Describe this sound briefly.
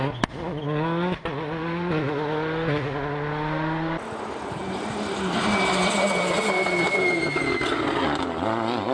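Rally car engines at high revs through a series of passes, the pitch climbing through the gears and dropping steeply under braking. The sound jumps abruptly from one car to the next a few times.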